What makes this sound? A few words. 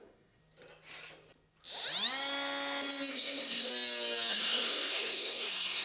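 angle grinder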